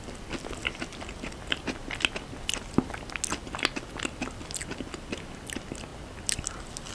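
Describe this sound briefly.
Close-miked chewing of a soft, cream-topped dessert.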